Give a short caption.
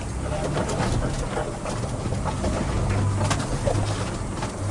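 Ford Bronco crawling slowly over a rocky dirt trail: low engine rumble with tyres crunching on gravel and rocks and scattered knocks and clicks.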